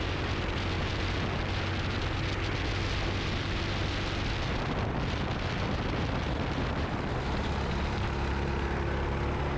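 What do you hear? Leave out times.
Onboard sound of a racing go-kart's engine running hard at speed, with wind buffeting the microphone.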